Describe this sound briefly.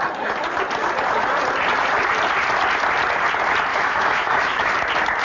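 Studio audience applauding.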